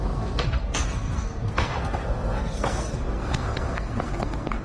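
City street noise with a heavy low rumble of wind and vibration on the microphone, scattered with clicks and knocks. Two louder, harsher hits come about one and two seconds in.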